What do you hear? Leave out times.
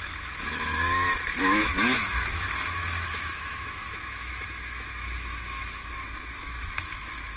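ATV engine running under the rider, its pitch rising and falling as the throttle is worked on a rough trail, with a few sharp knocks and clatter as the machine jolts over the rocks.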